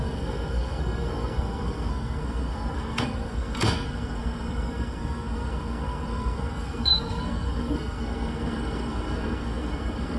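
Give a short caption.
Steady low rumble of a ferry's engines, with a few sharp clunks from a microwave door being opened and shut and two short high beeps from the microwave's keypad.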